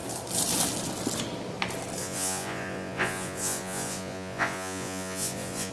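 Paint roller rolling wet paint over the side of a wooden bee box: a faint, sticky hiss in repeated short strokes, with a few light clicks.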